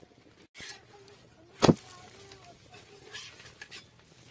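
Metal spatula scraping and tapping against an iron tawa while an omelette is turned over a wood fire, with small scattered clicks and one sharp, loud clank about one and a half seconds in.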